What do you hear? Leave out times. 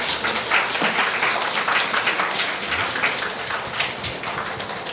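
A small audience clapping, with dense, quick claps that slowly die away.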